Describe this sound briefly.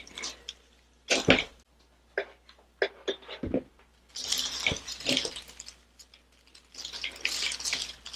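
Faux greenery stems rustling and crackling as they are worked into a grapevine wreath by hand, in several spells, with scattered sharp clicks.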